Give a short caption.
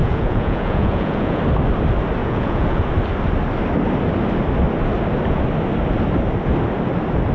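River water rushing and churning around an inflatable raft, a steady loud noise with wind buffeting the microphone.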